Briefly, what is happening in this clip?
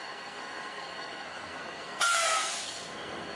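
Union Pacific EMD GP40-2 diesel locomotives running as they roll slowly by at low speed, a steady engine sound with a light high whine.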